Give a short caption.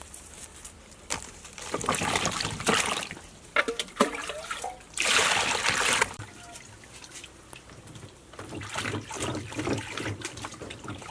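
Water splashing and trickling as food is washed by hand in a plastic basin, coming in several separate bursts.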